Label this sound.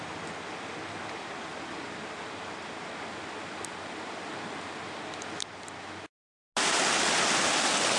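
river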